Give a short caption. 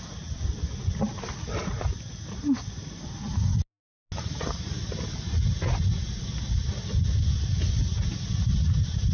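Outdoor ambience: a steady high insect drone over a low, uneven rumble.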